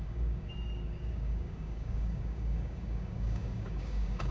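Car's steady low rumble heard from inside the cabin while driving, with a faint short beep about a second in and a click near the end.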